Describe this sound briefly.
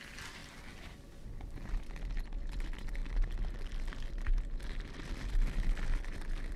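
Gloves with textured palms rubbing and brushing against the microphone: an uneven rustling noise with a deep rumble that swells and fades, and a few sharper bumps.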